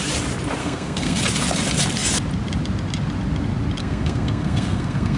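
Steady low rumble of wind on the microphone, with a louder hissing gust between about one and two and a half seconds in, and a few light clicks near the end.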